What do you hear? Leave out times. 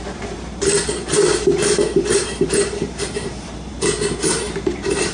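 Plastic squeeze bottle of chocolate syrup squeezed upside down, squirting and sputtering syrup into a blender jar in three bouts of short irregular spurts.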